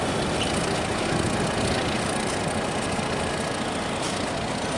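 Diesel locomotive engine running steadily as it pulls a passenger train slowly out of the station yard.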